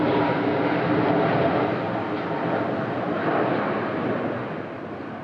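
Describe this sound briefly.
Airbus A330-300 with Rolls-Royce Trent 700 engines passing low overhead on final approach, gear down.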